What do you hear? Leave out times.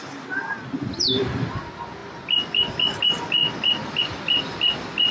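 Little ringed plover calling: a single high falling note.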